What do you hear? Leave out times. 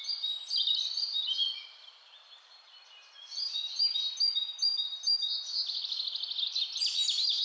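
Small birds chirping and trilling in quick runs of high notes over a faint steady hiss.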